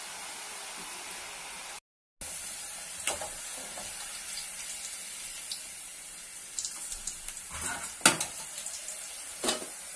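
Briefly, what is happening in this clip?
Potato sticks deep-frying in hot oil in a steel kadai, the first of two fryings for French fries: a steady sizzle with scattered crackles and pops.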